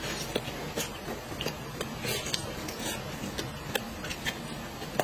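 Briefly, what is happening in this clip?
Close-up eating sounds of a person chewing chicken and rice, with scattered soft smacks and clicks throughout.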